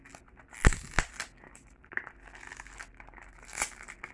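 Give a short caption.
Clear plastic shrink wrap being peeled and torn off a small cardboard box, crinkling and crackling in short, scattered bursts.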